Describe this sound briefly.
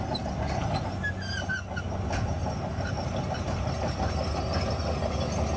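Shantui DH17 crawler bulldozer working in sand: its diesel engine runs steadily under load while the steel tracks rattle, with a few brief squeaks.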